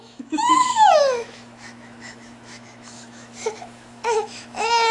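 A toddler's voice: two drawn-out, high-pitched wordless vocal sounds, the first about a second in rising then falling, the second held level near the end.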